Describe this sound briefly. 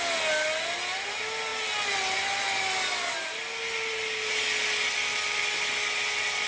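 Table-mounted router running while it mills a groove along a wooden strip fed against the fence.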